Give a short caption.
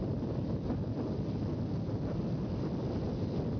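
Steady wind rush buffeting a helmet-mounted microphone on a moving Junak M12 Vintage 125 cc motorcycle, with its engine and road noise mixed in underneath.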